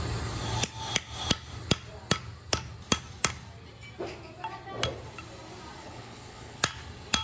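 Hammer blows on the steel yoke of a tractor PTO shaft universal joint, driving a needle-bearing cup into the yoke. A quick run of about eight sharp blows, roughly three a second, starts about half a second in, followed by a few single blows later on.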